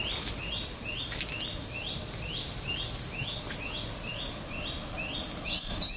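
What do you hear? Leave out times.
Birds calling over a steady high insect drone.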